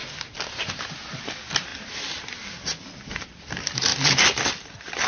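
A small dog tearing and rustling Christmas wrapping paper with its teeth: scattered short rips and crinkles, busier and louder in the last second and a half.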